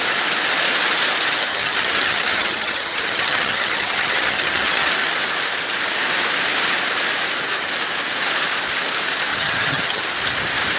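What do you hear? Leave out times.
Steady rain falling on roofs and ground, an even hiss.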